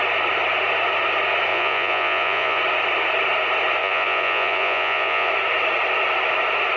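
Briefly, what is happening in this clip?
FM receiver on the ISS 145.800 MHz downlink putting out loud, steady open-channel hiss: the space station's signal has dropped between transmissions.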